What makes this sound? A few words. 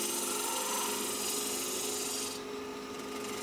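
wood lathe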